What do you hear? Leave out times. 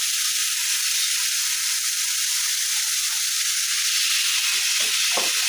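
Diced chicken breast, coated in an oil-and-milk marinade, frying in a pan: a steady sizzle, with a few faint taps now and then.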